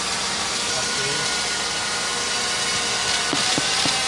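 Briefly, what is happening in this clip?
Small multirotor drone hovering overhead, its propellers giving several steady whining tones that grow slightly louder.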